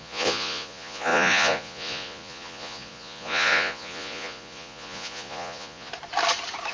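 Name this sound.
breathing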